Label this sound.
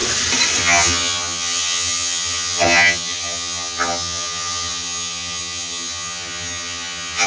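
frying food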